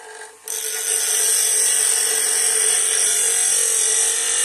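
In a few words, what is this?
bench grinder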